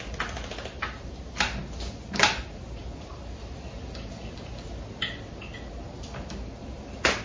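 Irregular light clicks and taps from hands working on the flyer of a wooden spinning wheel during a repair, with two sharper knocks, one about two seconds in and one about six and a half seconds in, over a steady low rumble.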